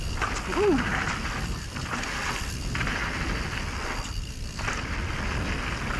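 Wind rushing over the microphone and the rumble of a mountain bike's tyres on a dirt trail during a downhill run, rising and falling in waves. A short whine rises and falls about half a second in.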